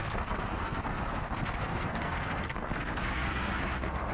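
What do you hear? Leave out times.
Onboard sound of a Rotax Max 125cc two-stroke kart engine running at racing speed, mixed with wind rushing over the microphone.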